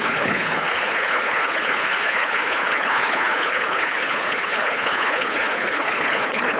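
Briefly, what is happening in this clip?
Audience applauding steadily after a show choir's performance.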